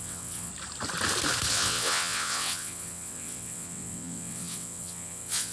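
Hooked bowfin splashing at the water's surface while being played on a rod, a burst of splashing with a few sharp slaps from about a second and a half to two and a half seconds in.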